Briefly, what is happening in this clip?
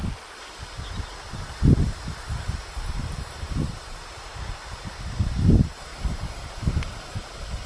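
Wind buffeting the microphone in irregular gusts, with a faint steady hiss behind.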